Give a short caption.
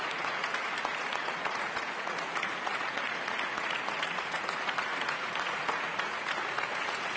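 Audience applauding steadily, a dense, even clapping.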